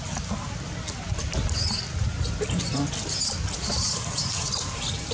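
Baby macaque giving a series of short, very high squeaks, coming thickest in the middle.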